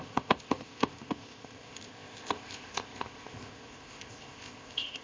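Sharp clicks and light taps from scissors and a plastic glue bottle working against a scooter's plastic floorboard and rubber mat as contact cement is applied. There is a quick run of clicks in the first second or so, then a few scattered ones.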